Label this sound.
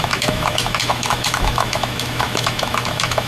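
controller buttons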